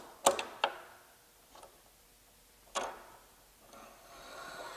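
An adjustable square is set against a table saw's miter slot and fence: three sharp clicks and knocks in the first second, another about three seconds in, then a faint rubbing scrape as the square slides along the slot. This is the check of the fence's alignment with the blade after a screw adjustment.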